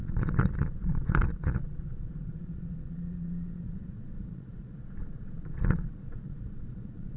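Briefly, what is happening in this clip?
Jeep Wrangler JK's V6 engine running at low speed as it wades through deep muddy puddles, heard from inside the cab, with water sloshing and splashing against the body and frequent sharp knocks and clunks as it crosses the ruts.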